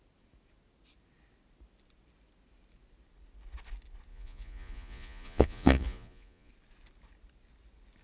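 Wind rushing over the microphone as the rope swing gathers speed and swings out over the river, with two sharp knocks in quick succession about five and a half seconds in.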